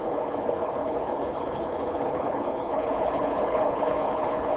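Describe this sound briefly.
Hotpoint Aquarius WMA54 washing machine running with a brick in its drum: the motor and turning drum make a steady mechanical drone that slowly gets louder.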